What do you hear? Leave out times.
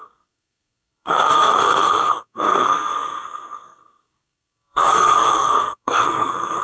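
A man snoring in his sleep.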